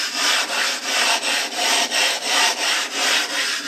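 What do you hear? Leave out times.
Glass mirror blank ground by hand against a grinding tool with abrasive grit between them: rhythmic back-and-forth scraping strokes, the rough grinding that hollows out the curve of a telescope mirror.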